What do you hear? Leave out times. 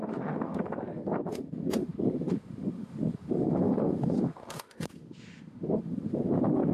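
Airsoft SCAR-H rifle firing sharp single shots at irregular intervals.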